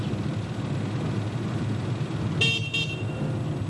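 Steady low rumble of a car on the road, with a car horn giving two short toots about two and a half seconds in.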